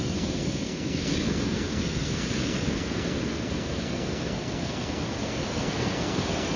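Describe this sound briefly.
Ocean surf breaking and washing on a sandy beach, a steady rushing noise, with wind rumbling on the microphone.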